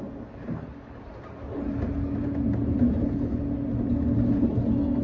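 Shonan Monorail 5600-series suspended monorail car running, heard from the cab: a low rumble with a steady motor hum. The sound dips quieter in the first second or so and builds back up about two seconds in.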